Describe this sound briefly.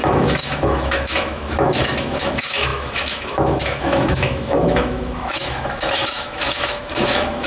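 Irregular sharp metallic clicks, knocks and rattles as steel bolts and brackets are handled and fitted by hand under a table saw's sheet-steel extension table.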